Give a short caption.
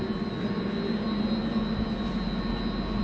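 Steady drone of plant-room machinery.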